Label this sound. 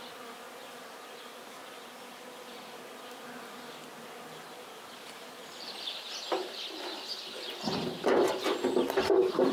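metal tray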